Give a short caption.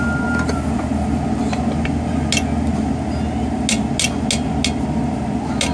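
Irregular sharp tapping clicks on a plastic toy drill, about two dozen spread unevenly, some in quick runs, over a steady low hum.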